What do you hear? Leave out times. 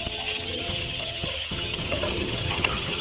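Sliced onions, chillies and curry leaves sizzling in hot oil in a wok while a wooden spatula stirs them.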